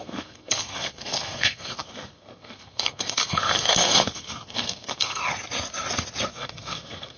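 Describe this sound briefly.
Hard, crunchy chunks of coloured ice being bitten and chewed.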